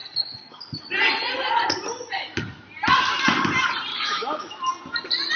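A basketball bouncing on a hardwood gym floor during play, a few irregularly spaced thuds, with spectators' voices in a large echoing hall.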